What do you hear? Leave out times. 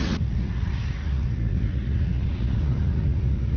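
The two TF34 turbofan engines of an A-10C Thunderbolt II running on the ground: a steady jet whine over a low rumble. The tone and level change abruptly a few times.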